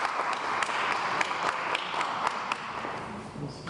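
Audience applauding, dense clapping that dies away about three seconds in.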